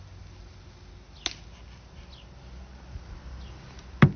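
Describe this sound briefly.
Raw beef liver being seasoned and mixed by hand in an enamel bowl: a few sharp clicks and knocks.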